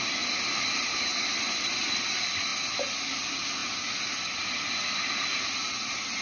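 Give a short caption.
Vertical band sawmill running steadily, its blade sawing through a log: a constant hissing rush with a steady high whine.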